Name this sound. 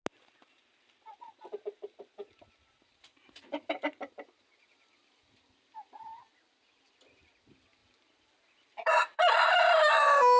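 rooster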